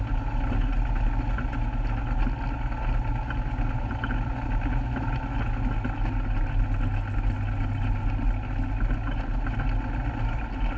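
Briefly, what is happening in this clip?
Polaris RZR side-by-side's engine running at steady, moderate revs with small rises and falls as it drives a rough dirt trail.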